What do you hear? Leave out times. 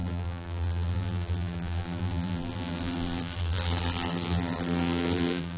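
City road traffic: a steady wash of passing vehicles and engine hum.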